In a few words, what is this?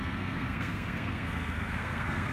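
fire hydrant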